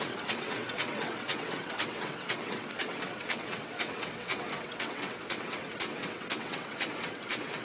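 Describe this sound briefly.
Dakiou HBJ-D800 paper carton erecting machine running at speed.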